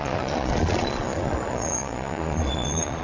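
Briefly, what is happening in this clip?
Road traffic at an intersection.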